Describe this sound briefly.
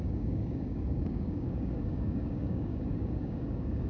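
Airliner cabin noise during descent on approach: a steady low drone of the jet engines and rushing air, unchanging throughout.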